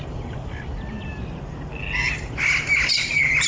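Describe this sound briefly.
Birds calling in eucalyptus trees.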